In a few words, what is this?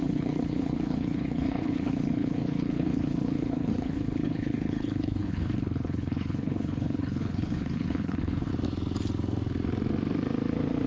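motorcycle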